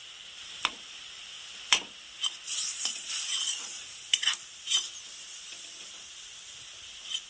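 Jaggery melting in a little water, sizzling in a metal kadhai while a metal spoon stirs it. The spoon scrapes and knocks against the pan about eight times, loudest about two seconds in.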